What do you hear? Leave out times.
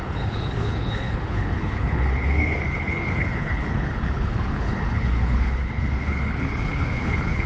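Street traffic noise: a steady low rumble of passing vehicles.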